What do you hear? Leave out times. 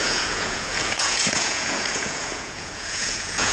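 Ice hockey play: a steady hiss of skates scraping the ice.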